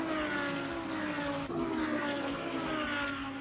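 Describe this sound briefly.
GT3 race cars passing one after another at speed, their overlapping engine notes falling in pitch as each goes by.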